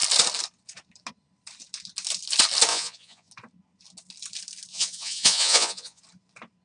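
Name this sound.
card pack wrapper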